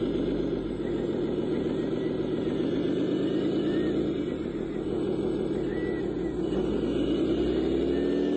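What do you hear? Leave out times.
Motor of a radio-controlled model wheel loader running while it drives and pushes dirt, its pitch rising and falling again and again.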